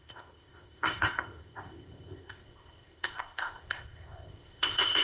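A teaspoon clinking against a small ceramic dish while stirring yeast and sugar into warm water. The clinks are light and irregular, with the loudest three coming close together near the end.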